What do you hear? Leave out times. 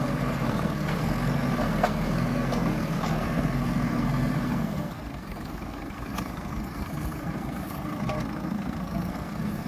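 Tractor engine running and driving a PTO-mounted post-hole auger as it bores into the soil.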